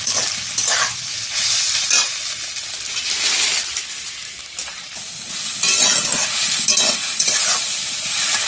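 Steel spatula scraping and turning soaked puffed rice in an aluminium kadai as it fries, over a steady sizzle. The scrapes come in clusters of strokes, with a busier run of them a little after the middle.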